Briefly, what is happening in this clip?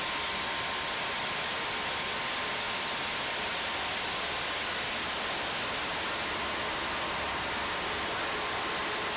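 Loud, steady static hiss with a faint steady tone running through it, switching on and off abruptly; no engine revving or voices can be made out in it.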